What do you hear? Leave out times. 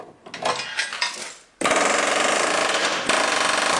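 Steel chain clinking and clanking as a frame-machine pull clamp is rigged.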